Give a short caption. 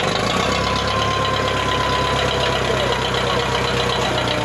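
Case 430 tractor engine running steadily.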